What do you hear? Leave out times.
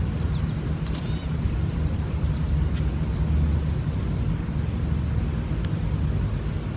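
Outdoor ambience: a steady low rumble with a few faint, short bird chirps scattered through.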